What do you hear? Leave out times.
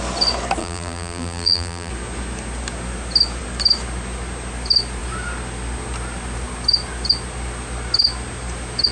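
A cricket chirping.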